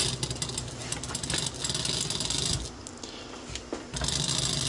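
HO scale MDC Roundhouse Shay chassis running slowly under power: its small electric motor humming while the gear train clatters and rattles, a little loud for its size, dropping quieter for about a second past halfway. The owner believes something in the drive is slipping, with old oil left in the gears.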